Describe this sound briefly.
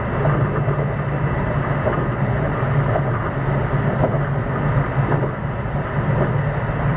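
Kintetsu 9020-series electric train (set 9025F, Mitsubishi traction equipment) running at speed between stations, heard from inside the car: a steady rumble with wheels clicking now and then over rail joints, and faint steady tones above it.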